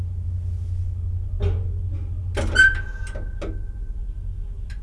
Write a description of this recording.
ride in the narrow elevator of an appartment house, (Sony PCM D50, DPA4060 binaural)